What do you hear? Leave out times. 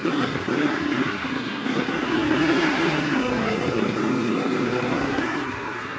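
A motorcycle riding past on a street.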